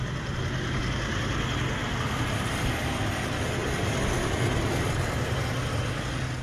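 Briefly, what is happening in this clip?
Wind buffeting the microphone over surf washing on rocks.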